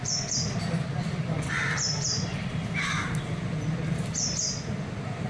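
Crows cawing, a short call every second or two, along with a high two-note chirp that repeats about every two seconds, over a steady low hum.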